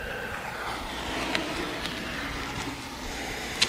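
Painter's tape being peeled slowly off a baseboard and floor seam while the caulk is still wet, a faint steady rasp with a light tick near the end.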